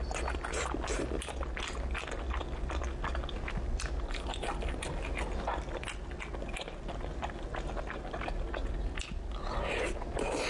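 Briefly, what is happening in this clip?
Close-miked slurping and chewing of thick, chewy starch noodles in chili oil: wet, sticky mouth sounds with many small clicks. Several longer slurps break in.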